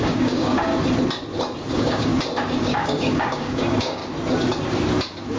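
Stir-frying in a steel wok on a gas wok range: a metal ladle knocks and scrapes against the wok about two or three times a second, over a steady rush of burner and kitchen noise.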